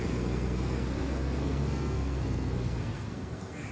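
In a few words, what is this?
traffic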